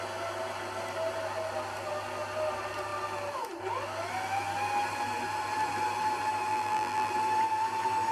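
Electric stand mixer running, its motor whining steadily as it kneads dough in a steel bowl. About four seconds in the whine dips sharply in pitch, then comes back up and settles into a higher, steady whine.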